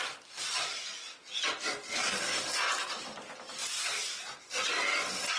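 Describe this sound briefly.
Stanley 45 combination plane with a 1/4-inch straight cutter plowing a 1/4-inch-deep groove along a wooden door stile.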